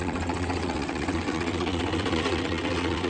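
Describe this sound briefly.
Powertrac Euro 50 tractor's three-cylinder diesel engine running steadily, with a rapid, even clatter.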